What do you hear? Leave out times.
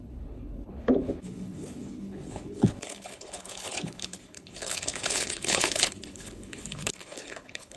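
Crinkly foil wrapping being crumpled and pulled apart by hand: a dense crackle in a long run of handling.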